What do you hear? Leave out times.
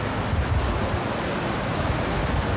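Steady rush of running water from a mountain stream, with irregular low rumbles underneath.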